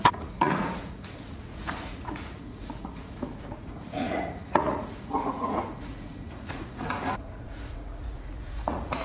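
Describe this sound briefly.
Wooden boards and planks being knocked, dropped and pried apart with a metal pry bar: a run of wooden knocks and clatters.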